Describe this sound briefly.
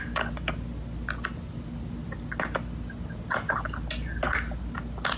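Staged car crash.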